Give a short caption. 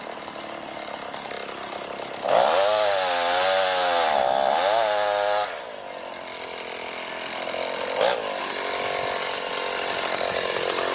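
Chainsaw cutting into a large tree trunk for felling, its engine pitch sagging and recovering as the chain bogs under load. It comes in two loud spells.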